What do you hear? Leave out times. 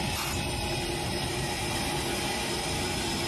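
Garratt steam locomotive No. 130 drawing in, growing louder as it nears, with a low rumble of wheels on the rails.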